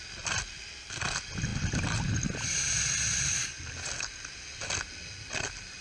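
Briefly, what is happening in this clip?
Scuba diver breathing through a regulator underwater.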